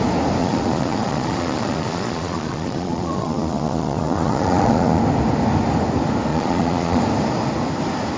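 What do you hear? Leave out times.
Rough sea surf breaking and washing up a beach, a continuous rushing that swells and eases as each wave comes in.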